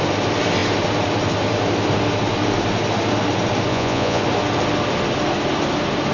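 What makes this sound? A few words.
tanning booth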